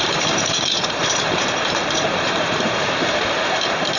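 Two-way radio hissing and crackling with static while a transmission comes in.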